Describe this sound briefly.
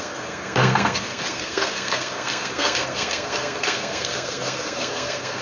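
Shampoo lather being rubbed by hand into a wet Shetland sheepdog's coat in a small tiled bathroom.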